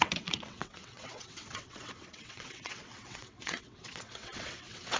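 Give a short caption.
Plastic packaging being handled: bubble wrap and a plastic courier mailer bag crinkling and rustling, with irregular sharp crackles.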